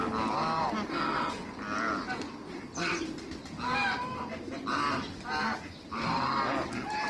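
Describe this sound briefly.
Geese calling.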